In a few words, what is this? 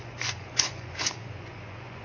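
shaker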